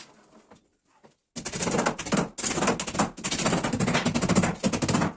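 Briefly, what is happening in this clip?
Two hand hammers driving small nails into the trim strip along the top of a wooden wardrobe frame.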